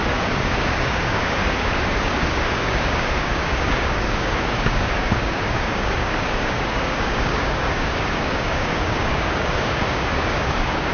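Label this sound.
stream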